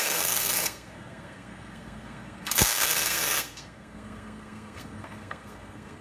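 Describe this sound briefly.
MIG welder tacking square steel tubing.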